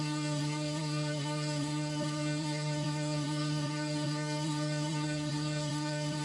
DV tape noise
The full 60 minutes caused me some download problems - I figured I'd drop this here for anyone having a similar issue. A clip from their description: This is my recreation of the noise in the background of a video shot on a consumer grade MiniDV camcorder (a well used one).
camcorder, tape